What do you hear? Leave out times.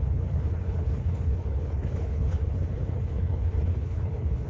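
Steady low rumble with a faint even hum above it: room noise inside an airport control tower cab.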